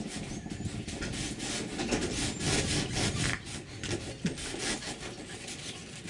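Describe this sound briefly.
Beagle puppies and a small long-haired dog scuffling about on a concrete porch, with claw clicks and irregular shuffling, and a few short barks.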